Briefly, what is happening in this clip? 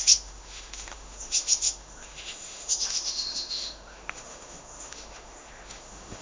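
Birds calling over and over.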